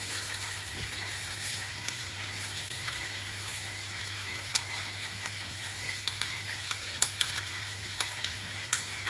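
Breaded chicken deep-frying in vegetable oil in a Dutch pot: a steady sizzle with scattered crackling pops that come more often in the second half.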